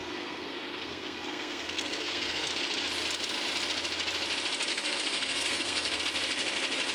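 Rice combine harvester's engine and grain-unloading auger running steadily with a fast rattle, growing louder about one and a half seconds in. The sound cuts out abruptly near the end.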